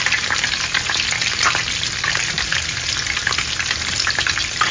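Meatballs shallow-frying in hot canola oil in a pan: a steady sizzle with frequent crackles and pops of spitting oil.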